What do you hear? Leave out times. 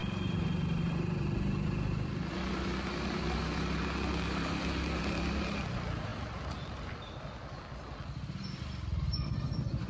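Motor vehicle engines passing along a street.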